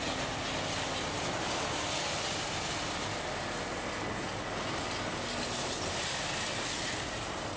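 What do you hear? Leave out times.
Several heavy tracked demolition excavators working at once, engines and hydraulics running under load, with crunching and clanking of broken concrete and steel rebar as the buckets dig.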